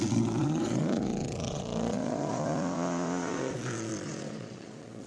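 2001 Ford Mustang GT's 4.6-litre V8 with Magnaflow exhaust and no catalytic converters, accelerating hard at full throttle. The revs climb, dip once about three and a half seconds in, then climb again as the car pulls away and the sound fades.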